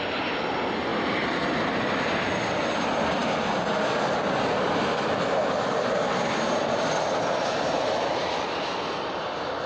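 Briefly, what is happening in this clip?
Boeing 737-800's two CFM56-7B turbofan engines at approach power as the airliner flies past on final approach.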